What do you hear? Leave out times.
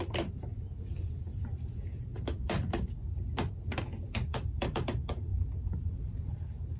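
Irregular light clicks and taps of fingers handling a green-dyed wooden slug on a drill chuck's shaft.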